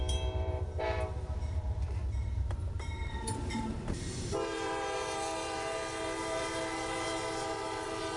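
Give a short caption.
CSX freight train's diesel locomotives sounding a multi-note air horn for a grade crossing, over heavy engine rumble.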